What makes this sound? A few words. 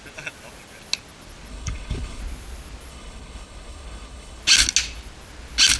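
toy gun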